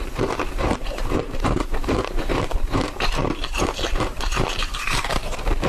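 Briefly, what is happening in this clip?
Hard ice being crunched and chewed close to a clip-on microphone: many sharp cracks in quick succession.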